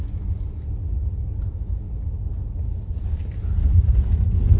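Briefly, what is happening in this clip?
Car driving.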